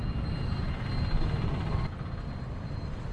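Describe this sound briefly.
Road traffic passing close by.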